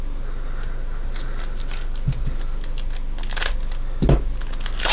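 Foil wrapper of a 2024 Bowman Chrome baseball card pack crinkling and being torn open by hand, with two sharp tearing rips about three and a half seconds in and again near the end. A single dull thump a little after four seconds in is the loudest sound.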